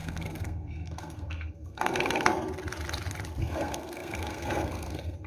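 Caged Java sparrows chattering in quick clicking bursts while one bathes in a water cup, with fluttering and splashing; the loudest burst comes about one and a half seconds in.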